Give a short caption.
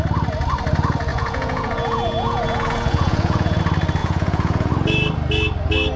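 Ambulance siren yelping, its pitch rising and falling quickly, over the close running of a motorcycle engine.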